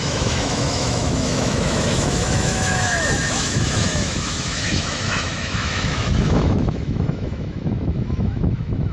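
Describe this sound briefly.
Antonov An-225 Mriya's six turbofan engines on landing approach.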